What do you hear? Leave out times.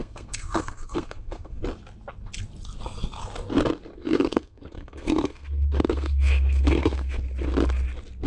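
Crushed ice being bitten and chewed close to the microphone: a fast, unbroken run of sharp crunches.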